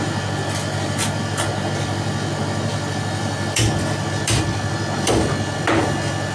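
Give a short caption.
A large fish-cutting knife chopping through a freshwater carp onto a cutting board.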